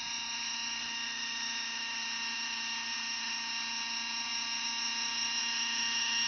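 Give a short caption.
Radio-controlled Schweizer 300 scale model helicopter flying, its motor and rotors making a steady whine at an even pitch.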